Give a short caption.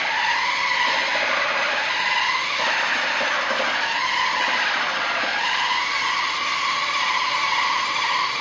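Electric drive motors of a remote-controlled toy truck whining as it drives, the pitch rising and falling with speed, with a few short breaks.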